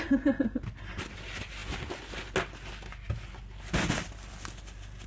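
A brief murmur of voice, then light handling noises on a kitchen counter: one sharp tap about two and a half seconds in and a short crinkly rustle about four seconds in.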